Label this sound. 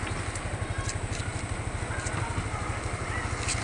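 engine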